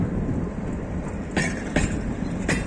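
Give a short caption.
Freight train wagons rolling past close by: a steady low rumble of wheels on rail, with sharp clacks of the wheels that come mostly in pairs, several times over.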